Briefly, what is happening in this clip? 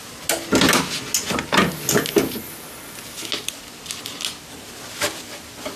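Hands working a cap onto a hat heat press.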